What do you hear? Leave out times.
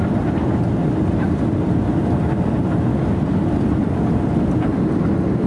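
Steady cabin rumble and hiss of a Boeing 787-9 taxiing, its engines at low thrust.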